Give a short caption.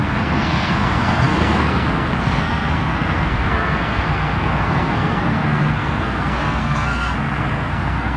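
Steady outdoor background noise of distant road traffic, holding at an even level, with a few faint short pitched sounds scattered through it.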